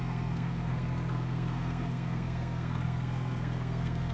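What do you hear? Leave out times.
Small boat's outboard motor running at a steady speed, a constant low drone with water rushing along the hull.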